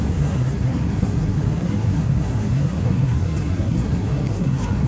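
Steady low rumble of a jetliner's engines and airflow heard inside the cabin during the approach to landing. The level dips slightly near the end, just after a few faint clicks.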